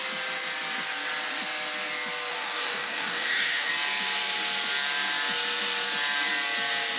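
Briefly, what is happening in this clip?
Angle grinder running steadily against metal, a continuous whine whose pitch sags slightly as the disc bites in under load.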